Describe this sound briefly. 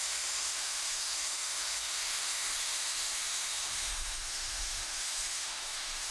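Sliced wagyu beef frying in a black iron wok in beef fat, sugar and soy sauce.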